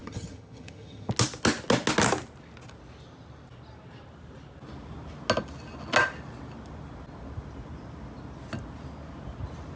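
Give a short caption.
Lid of a clear plastic food container being pried off.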